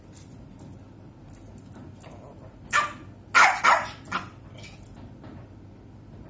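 Small poodle barking, four quick barks a bit past halfway, while being teased with a toy held just out of reach.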